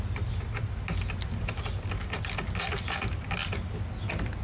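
Irregular light clicks and taps of hand tools and wire being worked at the terminals of an AC breaker panel, over a steady low hum.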